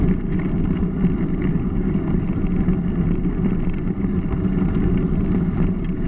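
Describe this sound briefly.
Steady, loud rumble of a mountain bike rolling along a gravel towpath, picked up by a GoPro on the ride: tyre noise on the gravel mixed with wind on the camera's microphone.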